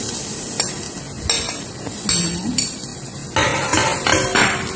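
Chopped garlic sizzling in hot oil in a stainless steel pot, with a steady hiss. A spoon clicks and scrapes against the pot as it stirs, a few times early and then in quicker succession near the end.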